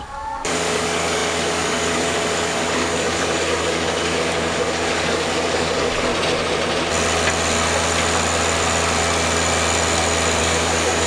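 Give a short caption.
John Deere 1025R compact tractor's three-cylinder diesel running steadily under load, driving a rear rotary tiller through the PTO in hard clay soil.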